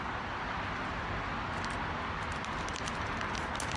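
Steady outdoor background noise, a soft even hiss, with a few faint light clicks in the second half.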